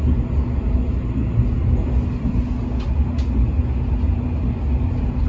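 485-series electric train running at speed, heard from inside the carriage as a steady low rumble with a constant hum, and two faint ticks a little past halfway.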